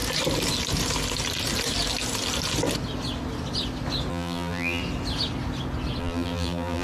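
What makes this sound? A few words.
frying food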